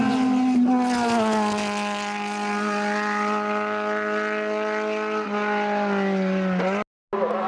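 Racing saloon car's engine running hard at high revs as the car passes and drives away up the course; its note drops about half a second in, then holds a steady pitch that sinks slowly. The sound breaks off abruptly for a moment near the end.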